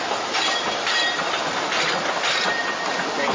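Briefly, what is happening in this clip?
Narrow-gauge steam train carriages running on the track: a steady rumble of wheels with clicks over the rail joints.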